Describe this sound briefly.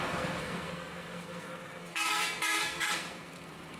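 Road traffic passing close by.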